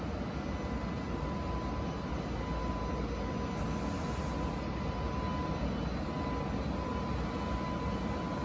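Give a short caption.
JR Freight EH500 electric locomotive rolling slowly past at the head of a container freight train: a continuous heavy rumble, growing slightly louder as it draws alongside. A steady high hum runs over it.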